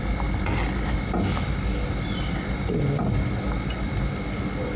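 Metal spatula stirring seblak broth in a metal pan on a gas stove, clinking against the pan three times over a faint steady simmer.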